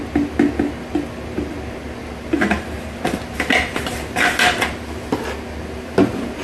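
Irregular light clicks and knocks as a plastic sample bottle and a glass separatory funnel are handled: the bottle is set aside after pouring and the stopper is fitted into the funnel's neck. The sharpest knocks come about halfway through.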